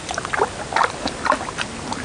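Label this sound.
clicks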